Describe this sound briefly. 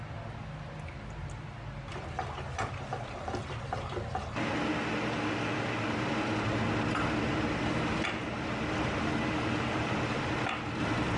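Sauce bubbling and sizzling in a frying pan as it is stirred, with sharp clicks of a utensil knocking against the pan.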